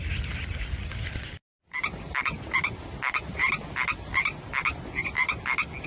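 Frog croaking: a run of short, repeated croaks, two or three a second, starting about two seconds in. Before it there is faint outdoor background noise, then a brief silence.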